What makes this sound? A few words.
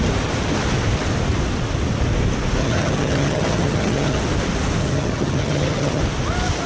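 river rapids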